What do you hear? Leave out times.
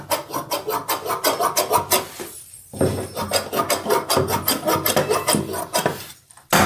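Large tailor's scissors cutting through layered blouse-lining fabric on a wooden board: a quick, steady run of snips with the blades scraping on the board.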